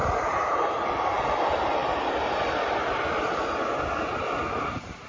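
Two-truck Shay steam locomotive blowing down its boiler: a steady rushing hiss of steam and water blasting out sideways from the blowdown valve, which cuts off sharply about four and a half seconds in as the valve closes. Blowdown purges sediment-laden water from the bottom of the boiler.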